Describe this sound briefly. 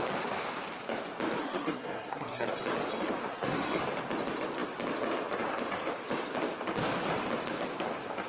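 Fireworks display.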